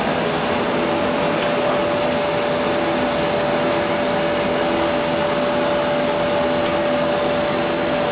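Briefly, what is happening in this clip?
Plastic film blowing and gravure printing machine line running: a loud, steady machine whir and hiss with a constant whine held at one pitch.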